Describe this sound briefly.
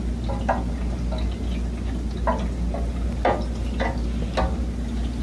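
About six light clicks and drips from a small aquarium net being tapped and shaken over the water.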